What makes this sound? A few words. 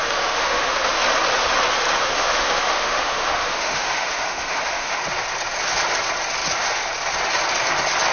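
rain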